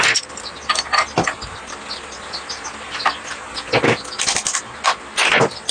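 Metal hand tools and small engine parts clinking and clattering against each other during hand disassembly of a small petrol generator engine. The clinks come singly at first, then crowd together in the second half.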